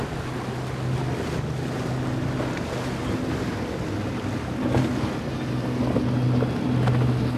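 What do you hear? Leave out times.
Center-console boats running under power through choppy water.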